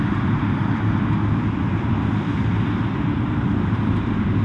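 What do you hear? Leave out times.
Claas Dominator 218 Mega combine harvester running while harvesting rapeseed: engine and threshing machinery make a steady mechanical din.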